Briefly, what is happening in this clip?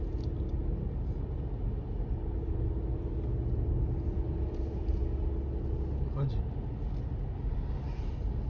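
Steady low road and engine rumble inside a moving car's cabin, its tyres running on a wet road, with faint talk now and then.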